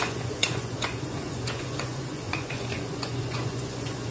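Chopped garlic starting to fry in hot cooking oil: sparse, irregular small pops and crackles over a low steady hum.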